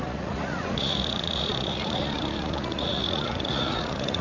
sunset 3 seas point Kaniyakumari. Known to be the southern most tip of the Indian Sub Continent where the Bay of Bengal, Indian Ocean and the Arabian Sea meet. known for pilgrimage and tourism is on the southernmost point of Indian sub-continent. An ancient temple of Goddess and Vivekanand Rock Memorial along with statue of Thiruvalluvar is the major attraction. This is also a Sunrise and Sunset point (Both)
Tamil Nadu, India, 28 October 2001